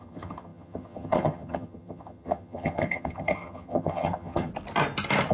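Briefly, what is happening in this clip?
Plastic pegs of a Haslab cyclotron lid being scraped off and its LED circuit boards pried loose: irregular sharp plastic clicks and short scrapes.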